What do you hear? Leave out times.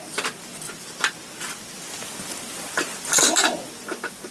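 Hard plastic clacking of a toy grabber claw against small plastic toy bins.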